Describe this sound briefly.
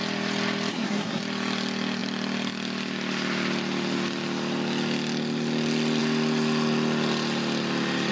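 Homemade helicopter's engine running continuously with the rotor turning.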